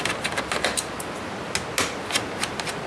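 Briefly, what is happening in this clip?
Irregular light clicks and taps as the internal parts of an ASUS TUF FX505D laptop are pried and handled with a small hand tool, in loose clusters with short gaps.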